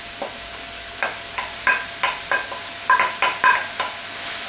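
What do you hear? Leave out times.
Chopped vegetables sizzling as they go into a hot frying pan and are stirred, with a steady hiss and repeated sharp clicks and knocks of a wooden spoon against the plate and pan.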